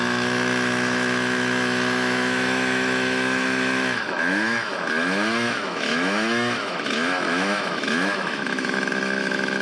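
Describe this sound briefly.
Small two-stroke engine powering a homemade blender, revved up and down in repeated throttle blips.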